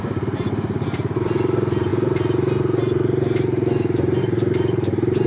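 Tractor engine driving a wheat thresher at work: a steady low throb with a light regular ticking over it, getting louder about one and a half seconds in.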